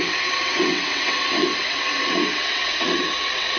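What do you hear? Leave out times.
A G-scale Shay steam locomotive model's DCC sound decoder plays a steady steam hiss through the model's speaker.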